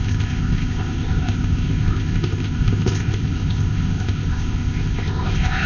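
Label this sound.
voices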